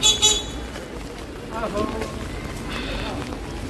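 A vehicle horn toots twice in quick succession, the loudest sound here, over steady street noise. Voices talk nearby, and a shorter, fainter high tone sounds about three seconds in.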